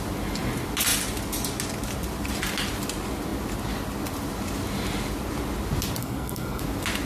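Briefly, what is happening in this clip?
Cockatiels feeding at a clear plastic seed feeder: irregular sharp clicks and crackles of beaks cracking seed and tapping the plastic.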